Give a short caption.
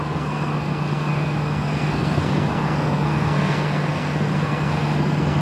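Boeing 737-800's CFM56 turbofan engines running at taxi power, a steady jet whine over a low hum.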